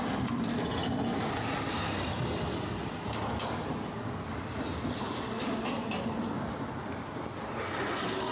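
City street traffic: a city bus rolling past over steel road plates, a heavy rumble with a few clanks, fading as it moves away.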